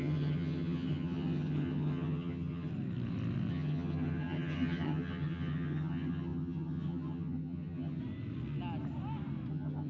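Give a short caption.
Dirt-bike engines racing past on a dirt track, revving hard with their pitch rising and falling as the riders accelerate and shift.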